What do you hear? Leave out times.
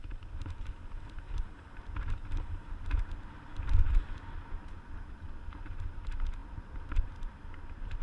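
Mountain bike ridden over a dirt forest trail, heard through a GoPro action camera riding along: a constant low buffeting rumble with frequent small knocks and rattles from the bumps.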